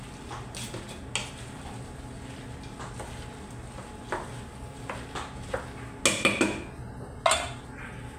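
Light knocks and clinks from a stainless-steel cooking pot as a hand mixes raw lentils and chopped vegetables in it, with a cluster of louder clatters about six seconds in and one more near the end. A faint steady low hum runs underneath.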